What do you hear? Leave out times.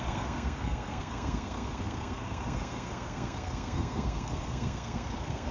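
Front-loader garbage truck's diesel engine running at low speed as it creeps up to a dumpster and lowers its lift arms.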